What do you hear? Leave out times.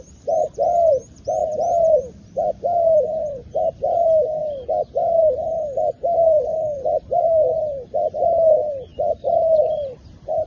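Spotted doves cooing.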